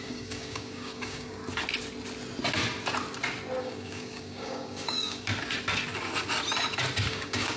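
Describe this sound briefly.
Kittens moving and scratching about in a cloth-lined cardboard box: irregular light scratches, taps and rustles, with a faint steady hum underneath.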